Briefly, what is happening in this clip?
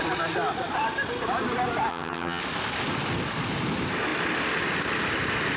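Riding pillion on a motorcycle taxi.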